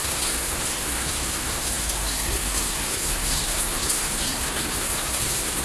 Raining in Ourense (Spain). Recording made at a backyard on christmas eve.
Spain